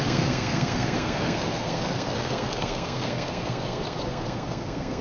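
A small mountain stream running through grassland, a steady rush of water over stones that eases slightly toward the end.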